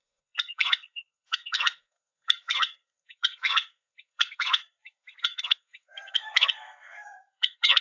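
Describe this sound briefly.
Common quail calling: short, sharp notes repeated in quick clusters.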